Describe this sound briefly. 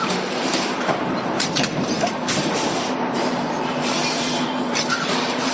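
Automatic steel sheet part feeder and punch press running in a cycle.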